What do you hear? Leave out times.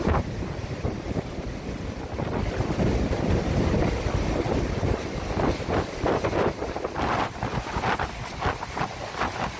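Category 5 hurricane winds blowing with driving rain, in loud gusts with wind buffeting the microphone.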